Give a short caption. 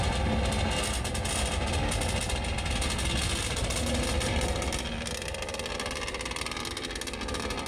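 Small model engines of an RC mini pulling tractor running at high speed.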